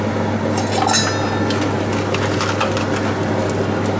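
Steady hum of an air fryer running, with a ringing clink about half a second in and a few light knocks of a wooden spoon stirring a cream sauce in a pan.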